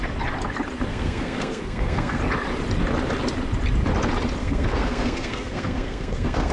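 Wind buffeting the microphone over the noise of a mountain bike going fast down a rough downhill trail, with many small knocks and clatters from the tyres and bike over the ground.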